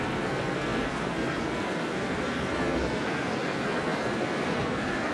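Flash-flood water rushing along a street in a fast, churning torrent: a steady, even rush of water.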